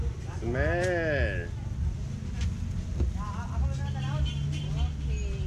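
Steady low rumble of road traffic with people's voices over it; one voice rises and falls in a drawn-out sound about half a second in.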